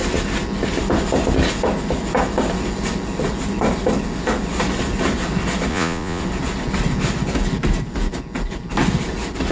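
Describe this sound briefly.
Hands rolling and pressing white-wheat bread dough on a floured wooden board.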